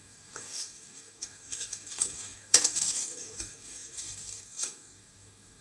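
Wire whisk stirring a thick tomato paste mixture in a stainless steel pot, its wires clinking and scraping against the metal sides. The sharpest knock comes a little before halfway, and the clinking stops about five seconds in.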